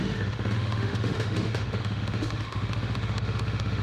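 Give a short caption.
A Honda XR650L's single-cylinder four-stroke engine idling steadily without revving. Light taps sound now and then as a screwdriver knocks on the carburettor body, in case the throttle slide is stuck.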